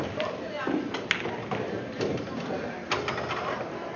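Indistinct background voices murmuring in a large hall, with a few sharp clacks, the clearest about a second in and about three seconds in.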